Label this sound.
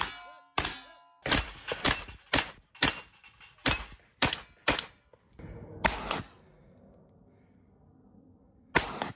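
shotgun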